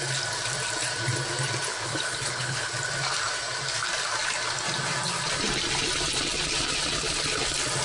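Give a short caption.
Bathroom tap running into a sink, the stream splashing into a small cup held under it as parts are rinsed.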